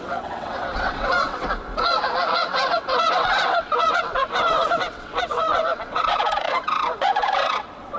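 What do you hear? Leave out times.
A flock of sandhill cranes calling in flight.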